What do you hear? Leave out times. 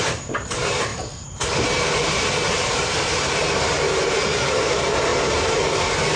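Electric trailer winch pulling a car up a ramp into an enclosed trailer. The motor is jogged in several short bursts.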